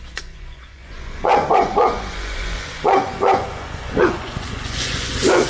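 A dog barking: seven short barks, three in quick succession, then a pair, then two single barks.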